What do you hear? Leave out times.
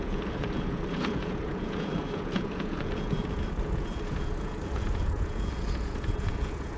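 Steady wind rumble on the microphone with tyre noise on asphalt from a touring bicycle being ridden along a road.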